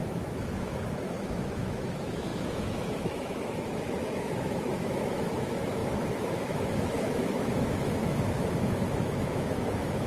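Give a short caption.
Rough sea surf breaking and foaming over coastal rocks.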